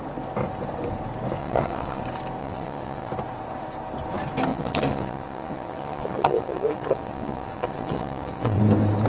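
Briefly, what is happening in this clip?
Safari game-drive vehicle's engine running as it drives slowly off-road through bush, with a steady low rumble and a constant whine. Scattered knocks and rattles come from the vehicle jolting over rough ground.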